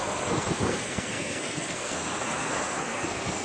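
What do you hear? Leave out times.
Wind buffeting the microphone over the steady rush and splash of water along the hull of a JPK 38 yacht under sail.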